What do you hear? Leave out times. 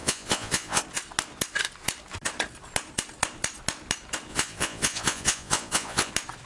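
Hand-forging: a hammer strikes a red-hot steel billhook blade on a steel post anvil in a steady run of sharp metallic blows.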